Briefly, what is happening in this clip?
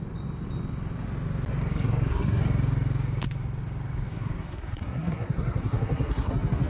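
Motorbike engine running at low speed.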